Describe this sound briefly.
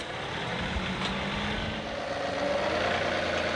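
John Deere 2038R compact tractor's three-cylinder diesel running while the tractor is manoeuvred under its backhoe attachment.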